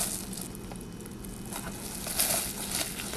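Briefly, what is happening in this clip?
Plastic bubble-wrap packaging crinkling and crackling in the hands, with some cardboard box rubbing, as a small clock is slid out of its box and unwrapped.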